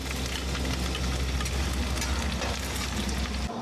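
Chopped garlic and ginger sizzling in hot oil in a steel kadai, with a spoon stirring and scraping against the pan. A low rumble runs underneath and cuts off just before the end.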